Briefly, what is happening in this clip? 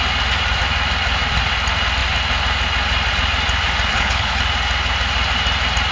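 Tractor engine running steadily, with a thin high whine held over it.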